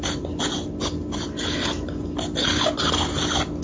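Volcanic stone face roller rolling across the skin of the forehead: faint, irregular scratchy rubbing with small clicks as the stone ball turns in its plastic housing.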